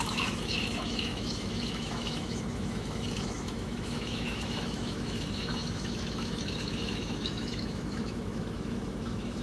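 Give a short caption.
Fresh cow's milk poured from a stainless steel milk can through a funnel and cheesecloth filter into a glass jar.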